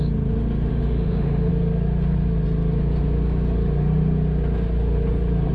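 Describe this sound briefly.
Polaris RZR Pro XP side-by-side's twin-cylinder engine running steadily as it crawls along a rocky trail.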